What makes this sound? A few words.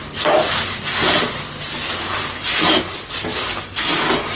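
spatula stirring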